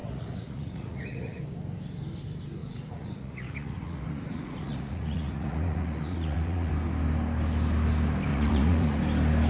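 Ducklings peeping in short, high, repeated chirps while they forage. Under them a low steady hum grows louder about halfway through and is the loudest sound near the end.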